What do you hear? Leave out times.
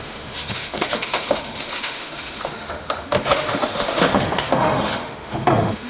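Hurried footsteps and small clicking handling noises.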